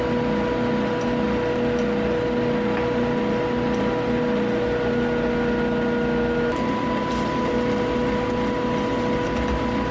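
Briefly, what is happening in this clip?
A steady mechanical hum, like a small motor running.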